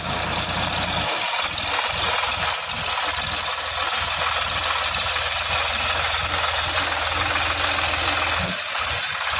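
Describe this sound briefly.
Sonalika DI-50 RX tractor's diesel engine running steadily while the tractor drives out of a flooded paddy field.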